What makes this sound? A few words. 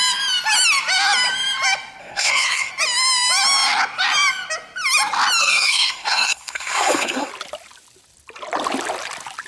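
otter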